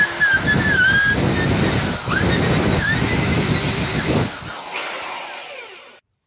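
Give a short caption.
Electric drill boring into a piece of wood clamped in a vise.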